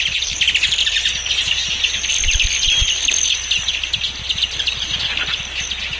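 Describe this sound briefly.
Outdoor feeder ambience: a dense, continuous stream of high chips and twitters from many small birds, with a thin high insect trill that comes and goes.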